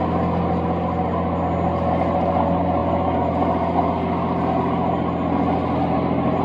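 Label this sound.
boat engine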